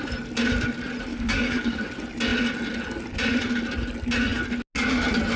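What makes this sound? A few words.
hand pump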